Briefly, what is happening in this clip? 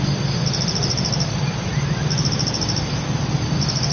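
Insects trilling: one steady high-pitched trill.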